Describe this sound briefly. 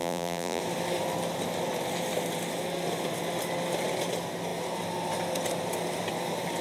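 Hydraulic demolition excavator running with a steady whine while broken masonry clatters and crumbles down.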